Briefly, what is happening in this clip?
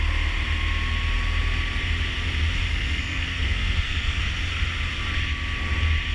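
Rental go-kart engine running at racing speed, heard onboard. Its pitch drops and climbs again several times as it slows for corners and accelerates down the straights. A steady rush of wind noise on the microphone runs under it.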